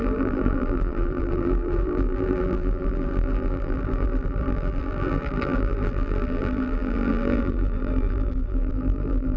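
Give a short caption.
Mitsubishi Lancer Evolution X race car's turbocharged 2.0-litre four-cylinder engine under hard acceleration on track, heard from inside the cabin. Its pitch climbs and drops again and again as it pulls through the gears and shifts.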